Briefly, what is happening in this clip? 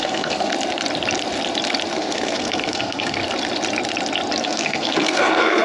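Asparagus sizzling in hot oil in a frying pan on a propane camp stove: a steady crackling hiss.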